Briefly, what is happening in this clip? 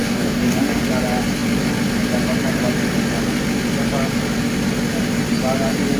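A steady low machine hum, like an engine or compressor running at a constant idle, with faint voices in the background.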